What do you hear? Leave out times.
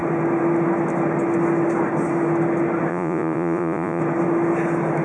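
Steady jet airliner cabin noise inside an Airbus A320 rolling on the ground: engines at low power and cabin air, with a constant mid-pitched hum over an even rush.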